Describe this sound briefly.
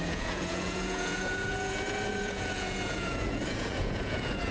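Peterbilt 320 garbage truck, running on CNG, with a McNeilus ZR automated side-loader: its engine and hydraulics rev up and down in long rising and falling whines as the arm picks up carts and the truck drives up close. A few sharp knocks come through the running.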